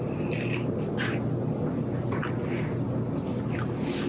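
Steady low room hum, with soft, scattered mouth sounds of someone chewing and tasting a corn muffin.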